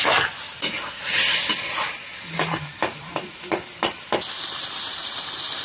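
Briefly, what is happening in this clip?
Curry sizzling in a metal pan over a wood fire, with a metal spatula stirring and scraping.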